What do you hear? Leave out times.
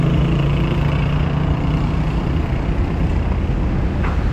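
Road traffic on a busy city street: car engines and tyres making a steady rumble.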